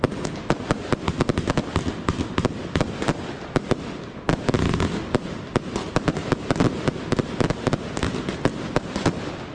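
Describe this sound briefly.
Professional fireworks display: a dense, continuous crackle of many rapid small pops from aerial fireworks.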